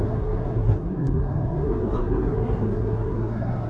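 Audi S3's turbocharged four-cylinder, remapped to Stage 1+, accelerating hard under full throttle, heard from inside the cabin. The engine note climbs steadily, then drops sharply at an upshift about a second in and again near the end. Each shift is marked by a short, loud crack.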